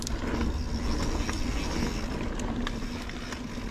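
Transition Spur mountain bike rolling along a dirt singletrack trail: steady tyre and riding noise over a low rumble, with scattered sharp clicks and rattles from the bike.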